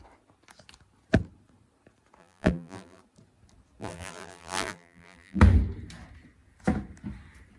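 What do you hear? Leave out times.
Phone handled close to its microphone: irregular clicks, knocks and thumps.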